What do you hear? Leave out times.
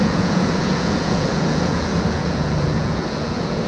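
Twin-engine turboprop plane's engines and propellers running as it taxis and turns on the runway to line up for takeoff.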